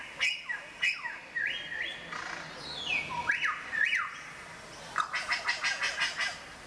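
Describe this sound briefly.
Recorded bird calls played through handheld portable loudspeakers.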